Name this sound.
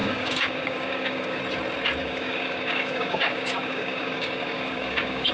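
mallet and gouge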